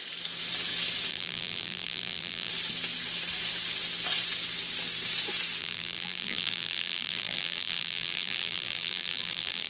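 Hot dogs frying in a large skillet, a steady sizzle, with a few light clicks as a fork turns them against the pan.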